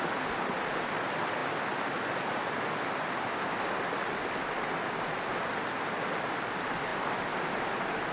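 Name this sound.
stream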